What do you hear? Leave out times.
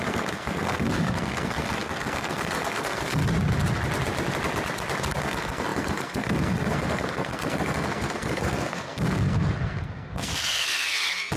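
A ground-level firework battery (batteria alla bolognese) firing.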